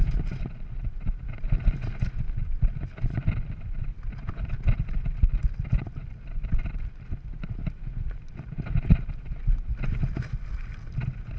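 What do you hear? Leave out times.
Mountain bike descending rough, stony singletrack: tyres crunching over loose rock and the bike rattling with constant small knocks, under a heavy wind rumble on the handlebar-mounted camera's microphone.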